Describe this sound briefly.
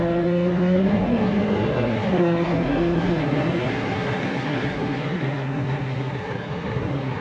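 Honda Accord 2.0T's turbocharged four-cylinder, fitted with a Civic Type R turbo, aftermarket downpipe and exhaust, heard from inside the cabin while driven hard around a track. The engine note climbs under acceleration and drops as the throttle is lifted, several times over, with steady road and tyre noise beneath.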